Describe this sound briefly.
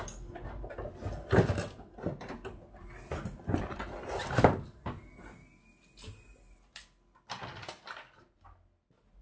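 Plastic packaging crinkling and rustling, with irregular clicks and knocks of hard plastic parts and cardboard as a toy quadcopter and its remote control are unpacked and handled.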